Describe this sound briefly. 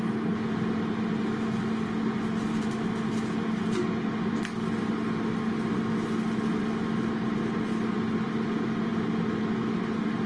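Electric welding arc on anodized aluminium, a steady buzzing hiss with a couple of brief sharp crackles.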